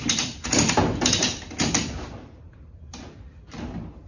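Irregular knocks and rattles of hand work with tools or materials in a workshop, quick and busy for the first half, then thinning to a few separate knocks.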